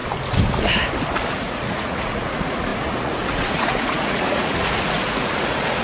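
Shallow mountain river rapids rushing over boulders: a steady roar of water, with a couple of low thumps in the first second.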